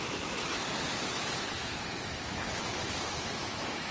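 Small waves breaking and washing up a sandy beach, loudest in the first second, with wind buffeting the microphone.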